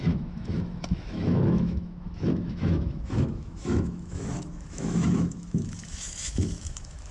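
Tip of a wide paint marker rubbing and scraping across a rough textured wall panel while letters are drawn, in separate strokes about one every half second.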